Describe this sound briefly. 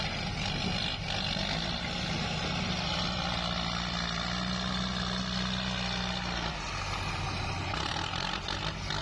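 Kubota M8540 tractor's four-cylinder diesel engine working under load as its front dozer blade pushes soil.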